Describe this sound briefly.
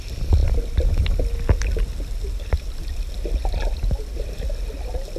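Muffled water noise picked up by a camera held underwater.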